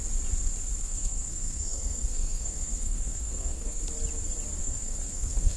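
Insects droning steadily at a high pitch, over a low rumble.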